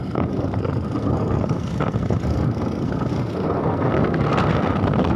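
Wind buffeting a phone's microphone on a moving motorcycle, a steady rushing noise with the bike's running and road noise mixed in.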